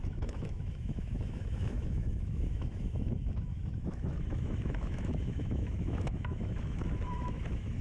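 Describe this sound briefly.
Wind buffeting the action-camera microphone over the tyre and frame rattle of a mountain bike descending a dirt trail at speed.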